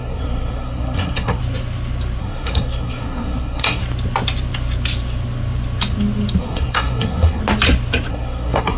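Kittens play fighting, their paws and claws making irregular light clicks and taps that bunch together about seven seconds in.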